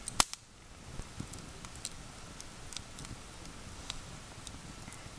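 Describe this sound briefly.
Wood campfire crackling.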